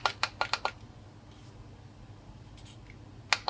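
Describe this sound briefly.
Plastic power button of a Xiaomi Enchen Boost hair trimmer clicked again and again in quick bursts, with no motor starting: the broken trimmer does not switch on.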